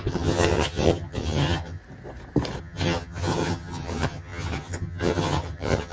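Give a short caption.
Irregular rustling and scraping of a canvas skate shoe being handled by hand, as fingers pull at the tongue and press into the padded collar, with scattered small clicks.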